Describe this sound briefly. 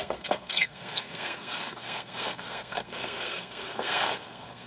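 Clinks, taps and knocks of camp cookware and gear being handled.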